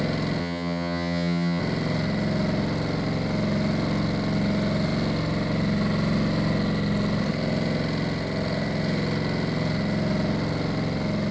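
A boat's outboard motor running steadily at an even speed, with a low, rapidly pulsing drone.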